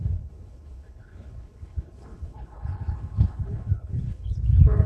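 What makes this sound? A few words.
wind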